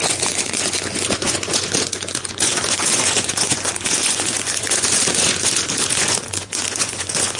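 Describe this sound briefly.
Clear plastic wrapping crinkling and crackling in irregular bursts as hands pull it off a magazine.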